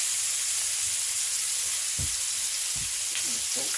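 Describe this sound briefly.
Thick slices of meat sizzling and spitting in a hot cast-iron pan, a steady high frying hiss.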